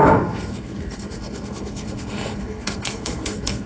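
A single soft knock, then a run of quick light taps from about three seconds in, about six a second, as a metal mesh sieve of flour is shaken and tapped over a glass bowl to sift it.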